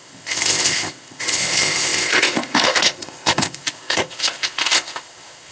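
Industrial sewing machine stitching in a steady run of about two seconds, sewing bias binding onto fabric. It is followed by a string of sharp clicks and taps.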